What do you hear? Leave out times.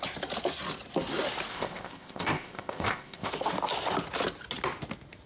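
Plastic bags and paper crinkling and rustling in irregular bursts with short pauses, as hands sort bagged bike parts and booklets in a cardboard box.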